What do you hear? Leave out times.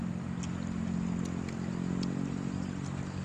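An engine running steadily at one speed throughout, with a few small clicks and rustles of hands and a fork on banana leaves.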